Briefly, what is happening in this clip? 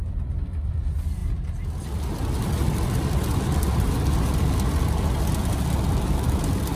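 Road noise inside a moving car's cabin on a wet road.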